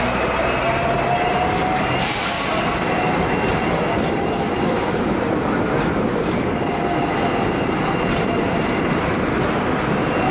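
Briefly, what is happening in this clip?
Hong Kong double-decker electric tram running along street track, heard from on board the upper deck: a steady rattling rumble, with a whine that rises and falls in pitch and a few sharp clicks.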